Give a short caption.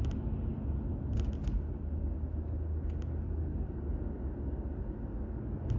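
Steady low road and engine rumble of a car driving, as picked up by a dashcam inside the car, with a few brief clicks here and there.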